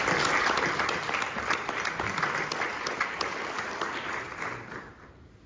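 Audience applauding, loudest at once and dying away over about five seconds.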